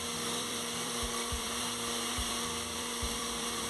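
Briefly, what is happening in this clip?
Electric blender motor starting up a moment in and running at a steady pitch, grinding tomatoes, spices, almonds and water into a sauce.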